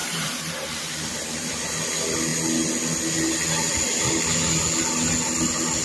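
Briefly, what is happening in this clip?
Pressure washer running with a steady mechanical hum, and the hiss of water jets from a rotary surface cleaner being pushed over wet concrete.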